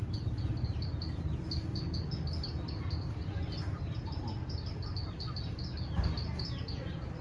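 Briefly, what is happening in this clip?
Outdoor ambience: rapid high chirping repeated throughout over a low steady rumble.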